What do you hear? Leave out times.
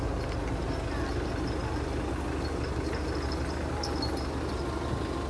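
Hyundai County minibus engine idling with a steady low rumble while the bus stands with its door open.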